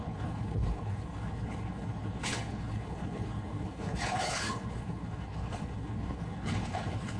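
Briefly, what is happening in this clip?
A metal spatula knocks against a cast-iron frying pan a few times over a steady low hum of kitchen noise.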